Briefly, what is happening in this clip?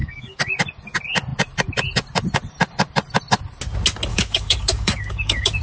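Hammer driving nails into bamboo slats.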